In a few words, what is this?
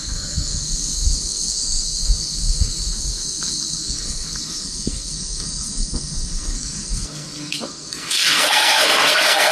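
garden hose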